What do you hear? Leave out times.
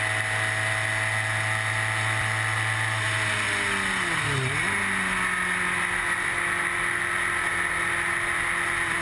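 Onboard sound of a March 83S Sports 2000 race car's Ford 2.0-litre four-cylinder engine at racing speed, with wind noise around the open cockpit.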